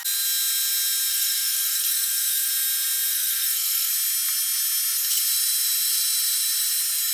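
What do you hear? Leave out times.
Steady whine of shop machinery running, with a few faint clicks.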